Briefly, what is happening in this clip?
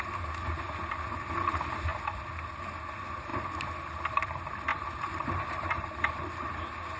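Water rushing and splashing along the hull of a small sailboat under way, with wind on the microphone: a steady rushing noise with a low rumble and occasional small ticks.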